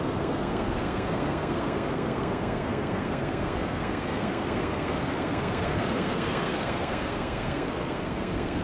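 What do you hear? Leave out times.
Ocean surf washing onto a beach, with wind.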